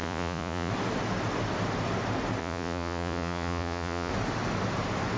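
Truck engines running slowly, a steady low engine drone with dense noise over it.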